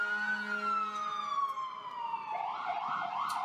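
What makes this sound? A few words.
fire truck siren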